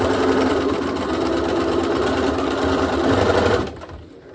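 Bernina sewing machine stitching at a steady speed, stopping suddenly about four seconds in.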